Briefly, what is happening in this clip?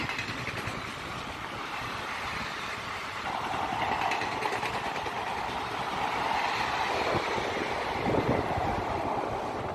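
Indian Railways passenger train of ICF coaches passing at speed: a continuous rumble and rush of wheels on rail, with a fine rattle of the coach wheels over the track.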